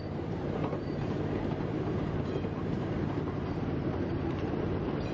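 Ride-on miniature train rolling along its narrow-gauge track, heard from aboard: a steady rumble of wheels and cars on the rails.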